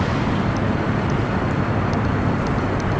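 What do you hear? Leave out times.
Steady background noise.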